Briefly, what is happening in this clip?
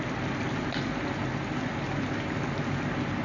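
Creamy sauce simmering in a frying pan, a steady bubbling hiss.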